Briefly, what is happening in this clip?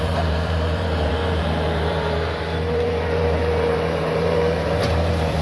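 Skid steer engine running steadily at high revs to power a hydraulic grapple saw.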